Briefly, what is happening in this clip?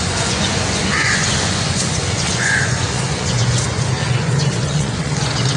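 Crows cawing, a few short single caws spaced irregularly, over a steady low rumble.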